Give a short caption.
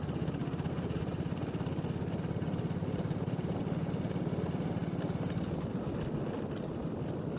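Motorcycle engine running steadily while riding at an even speed, heard from the rider's seat.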